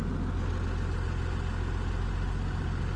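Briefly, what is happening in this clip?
Old semi truck's diesel engine running steadily at idle after being revived from years of sitting.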